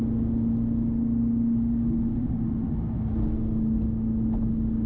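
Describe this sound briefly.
Ferrari 458 Italia's V8 engine heard from inside the cabin.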